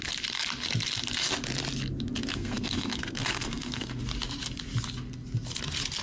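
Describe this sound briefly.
Foil wrapper of a trading card pack crinkling and tearing as it is opened.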